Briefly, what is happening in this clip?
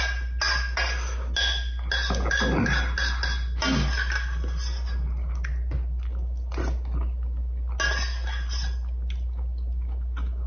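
A metal spoon clinking and scraping against a stainless steel saucepan while eating from it, in runs of quick clinks with pauses between them.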